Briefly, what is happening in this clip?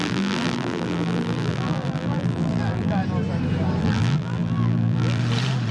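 Flat-fender Jeep's engine revving hard as it drives through deep mud.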